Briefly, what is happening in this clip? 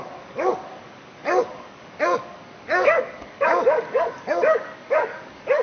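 Boar-hunting dog baying at a wild boar.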